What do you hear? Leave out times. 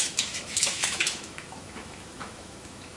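A candy wrapper crinkling in the hands as a chocolate is unwrapped.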